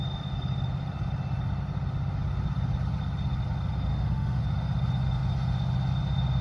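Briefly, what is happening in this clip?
Norfolk Southern freight train's diesel locomotives rumbling steadily on the grade, slowly growing louder, with a steady high-pitched tone, typical of wheel squeal on a tight curve, throughout.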